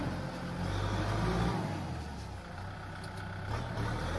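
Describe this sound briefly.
Kubota tractor's diesel engine labouring through deep mud and water, its pitch rising and falling repeatedly as it is revved and loaded. A couple of sharp knocks come through along the way.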